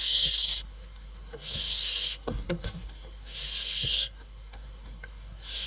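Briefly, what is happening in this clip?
Barn owl chicks' harsh hissing begging calls: the hungry nestlings are competing for a delivered prey bird.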